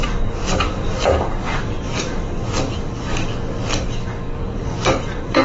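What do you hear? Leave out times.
Kitchen knife drawn in short strokes through a piau fish on a wooden block, cutting a fillet off.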